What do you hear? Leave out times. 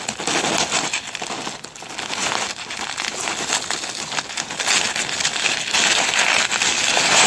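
Paper packing rustling and crinkling as hands dig through crinkle-cut paper shred and pull out a tissue-paper-wrapped item. There are scattered crackles.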